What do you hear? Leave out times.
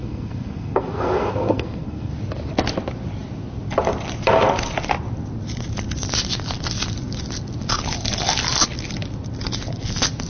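Crinkly candy wrappers being twisted and pulled open in the hands, a run of short irregular crackles, with crunching and chewing of the candies.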